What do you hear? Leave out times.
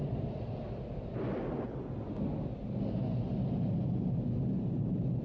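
Thunderstorm ambience: a continuous low rumble of thunder that slowly swells in loudness.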